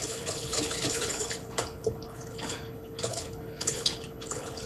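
Wire whisk stirring egg yolks, coconut oil and softened butter in a glass bowl: soft, wet, irregular swishing with a few light taps of the wires against the glass.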